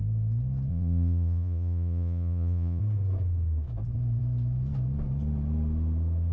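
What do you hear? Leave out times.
Turbocharged Mazda Miata's four-cylinder engine pulling hard under boost.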